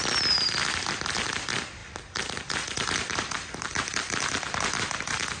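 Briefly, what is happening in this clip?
Fireworks crackling.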